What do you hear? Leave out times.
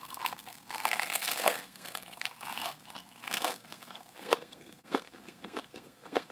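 Close-miked eating of deep-fried Oreos: the crisp fried batter crunches on each bite, with a steady run of chewing clicks between.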